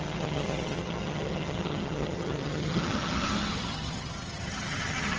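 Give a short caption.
Small hatchback car engines running at low speed as the cars roll slowly past.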